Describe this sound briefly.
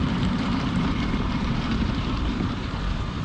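Model railway locomotive running along the layout's track, a steady mechanical sound of motor and wheels on rail.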